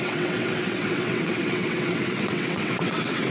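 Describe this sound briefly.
Automatic car wash machinery heard from inside the car: a steady mechanical hum and wash noise.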